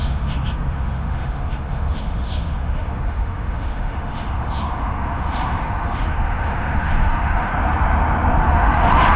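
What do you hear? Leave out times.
Sparrows chirping in short, scattered calls over a steady low outdoor rumble.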